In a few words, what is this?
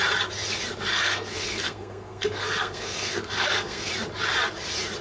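file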